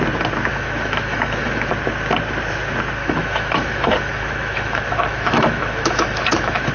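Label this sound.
metal parts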